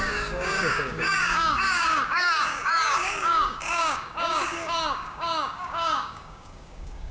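Crow cawing over and over, a dozen or so short calls at two or three a second, dying away about six seconds in.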